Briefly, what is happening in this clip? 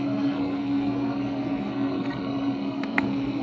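A steady machine hum at one low pitch, with a few faint clicks.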